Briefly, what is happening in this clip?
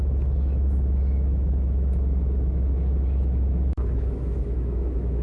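A car's engine and road noise heard inside the cabin while driving: a loud, steady low rumble.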